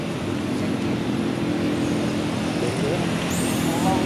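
Steady low drone of a distant motor engine, with a few faint high chirps near the end.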